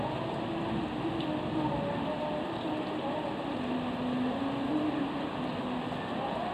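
Heavy rain falling steadily, a constant hiss. Beneath it a faint low droning tone slides slowly up and down in pitch.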